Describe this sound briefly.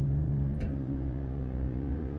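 Toyota Tundra's V8 engine and road rumble heard from inside the cab while driving, the engine note stepping up and climbing as the truck accelerates.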